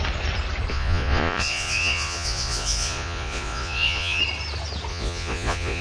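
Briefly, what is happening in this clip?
A small bird chirping in short calls, two or three at a time, repeated several times over a low steady hum.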